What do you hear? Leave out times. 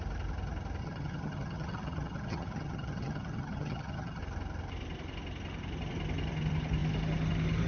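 A vehicle engine idling close by, a steady low rumble.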